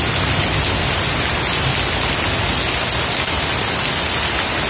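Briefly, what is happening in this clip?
Heavy rain pouring steadily onto a flooded path, a constant dense hiss of drops striking standing water.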